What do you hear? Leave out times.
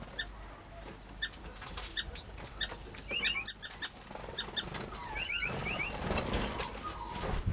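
Small finches and canaries in a mixed aviary chirping, with wings fluttering as birds flit between perches.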